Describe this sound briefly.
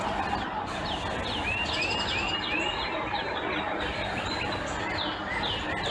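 Songbirds singing.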